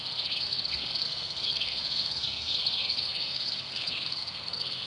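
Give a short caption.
Field ambience: a steady, high-pitched pulsing chorus of calling insects or frogs.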